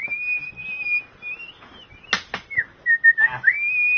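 A person whistling a slow tune of long held notes with slides between them. Two sharp cracks come a little past halfway.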